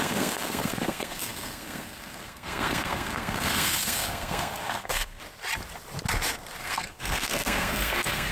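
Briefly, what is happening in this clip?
Rustling, crunching handling noise with a few sharp cracks.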